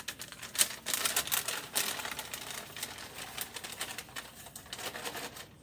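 Close rustling and crackling of paper slips being stirred in a bag for a prize drawing, a dense run of small rapid clicks that fades out near the end.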